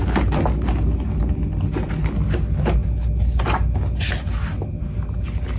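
Paper pages of a spiral-bound sketchbook being handled and turned, a series of short, quiet rustles and light clicks.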